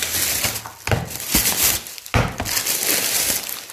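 Plastic shopping bag rustling and crinkling as groceries are pulled out of it, with a sharp knock a little past halfway.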